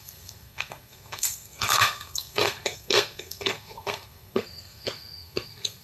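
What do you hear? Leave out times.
Close chewing and crunching of a chunk of Astana Ideal edible clay: a run of sharp, separate crunches as the clay breaks between the teeth.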